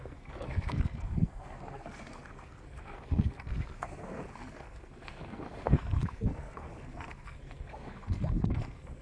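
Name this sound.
kayak paddle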